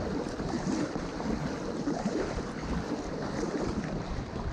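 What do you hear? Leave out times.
River water rushing and splashing around a kayak, a steady rough wash with small irregular splashes.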